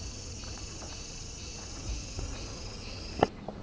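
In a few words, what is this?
insect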